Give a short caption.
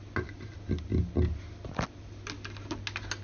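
Irregular clicks and light knocks of a hand handling a front-loading washing machine's plastic door and its frame.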